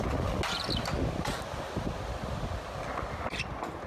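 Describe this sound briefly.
Stunt scooter rolling over skate park concrete.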